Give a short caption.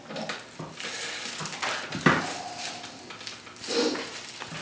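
Handling noise from hand-tying a broom: broomcorn straw and twine rustling, with scattered light knocks and clicks. Three sharper knocks are spread through the stretch.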